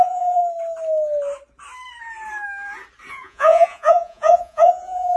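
A small puppy and the man holding it howling together. It opens with a long howl that slowly falls in pitch, then a higher wavering howl, then four quick short yips, then another long falling howl.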